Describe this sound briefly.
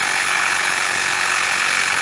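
CAT DX57 electric jigsaw running with a steady high motor whine.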